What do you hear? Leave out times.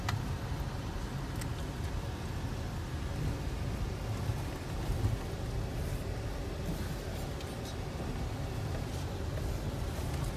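A car driving slowly, heard from inside the cabin: a steady low rumble of engine and tyre noise on the road.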